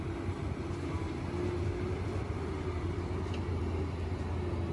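Loaded heavy dump truck's diesel engine running as it drives, a steady low drone with a held engine note.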